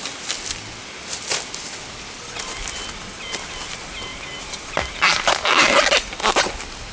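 Footsteps and rustling through ferns and undergrowth, with a few faint bird chirps. About five seconds in comes a short run of loud crunching, cracking strokes as a machete cuts into a bamboo shoot at its base.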